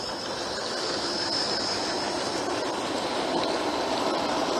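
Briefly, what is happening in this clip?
G-scale model train running along a garden railway track.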